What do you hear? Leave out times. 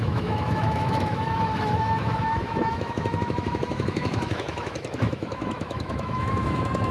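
Busy street traffic heard from a moving rickshaw.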